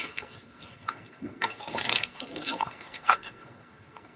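Paper rustling and soft clicks as the pages of a picture book are handled and turned, with a longer rustle about two seconds in.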